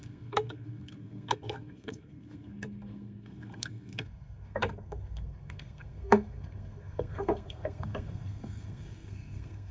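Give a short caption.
Irwin Quick-Grip one-handed bar clamps being released and taken off a ukulele body, a string of separate sharp plastic clicks and knocks as each clamp lets go and is set down.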